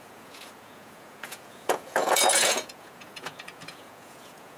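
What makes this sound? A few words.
hand saw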